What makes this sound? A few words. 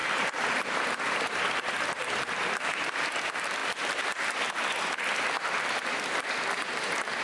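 applause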